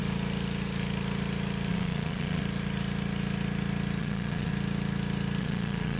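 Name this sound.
pressure washer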